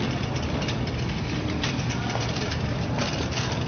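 A shopping trolley rolling over a tiled supermarket floor: a steady low rumble with scattered rattles and clicks.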